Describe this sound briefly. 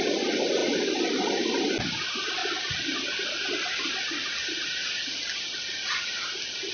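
Forest river water rushing over rocks.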